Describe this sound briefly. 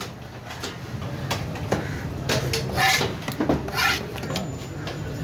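Heavy curved fish-cutting knife knocking and scraping on a wooden log chopping block while cutting fish.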